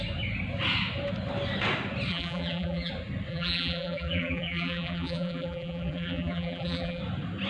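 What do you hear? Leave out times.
Birds chirping in the background: a string of short scratchy chirps.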